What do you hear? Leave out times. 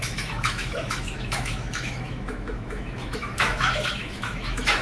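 Water in a stainless-steel kitchen sink splashing and sloshing as a cat paws and scoops at it.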